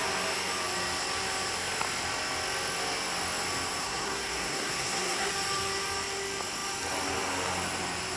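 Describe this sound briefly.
EXI 250 electric RC helicopter with a 5000 kV brushless motor on a 2S battery, flying: a steady electric whine and gear buzz with the rotor's hum.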